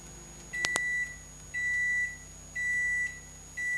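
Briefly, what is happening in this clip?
A 900-watt microwave oven ending its cooking cycle.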